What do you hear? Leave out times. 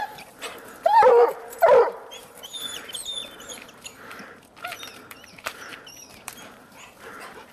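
Coonhound baying at a treed cat.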